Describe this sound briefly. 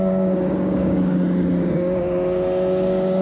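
Suzuki GSX-R1000 K8's inline-four running through a decatted Cobra twin exhaust under way, the revs holding fairly steady.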